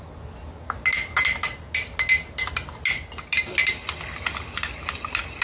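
A metal spoon stirring oil in a small glass bowl, clinking quickly and irregularly against the glass. The clinks start about a second in.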